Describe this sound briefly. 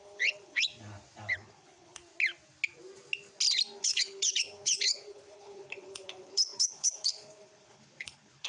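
Young drongo calling in bursts of sharp, high chattering notes and fast trills, with short pauses between the bursts.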